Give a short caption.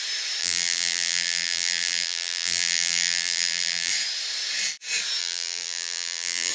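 Electric angle grinder with an abrasive disc grinding a forged steel axe head, its high whine dipping and rising as the disc bites into the metal.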